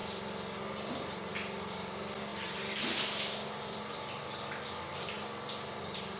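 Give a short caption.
Water pouring and splashing over a person washing in a small tiled bathroom, with several louder surges over a steady low hum.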